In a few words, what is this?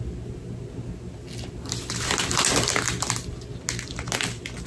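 plastic bag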